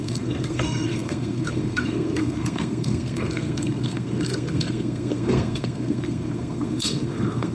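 Close-miked eating sounds: soft chewing and small wet mouth clicks over a mouthful of white rice, with a white plastic fork scraping and tapping the plate. A louder knock comes about five and a half seconds in, and a sharp click shortly after.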